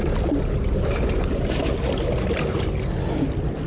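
Steady, rough rumble of sea water washing around breakwater rocks, with rustling, scrapes and light knocks from hands and clothing moving against the camera.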